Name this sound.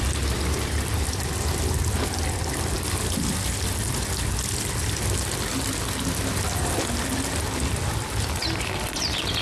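watering can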